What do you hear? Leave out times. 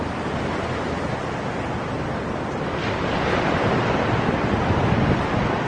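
Ocean surf washing over the sand at the water's edge.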